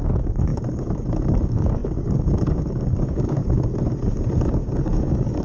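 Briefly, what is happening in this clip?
DN iceboat under sail, its steel runners rumbling over the lake ice with a continuous fine ticking and chatter, mixed with wind buffeting the microphone.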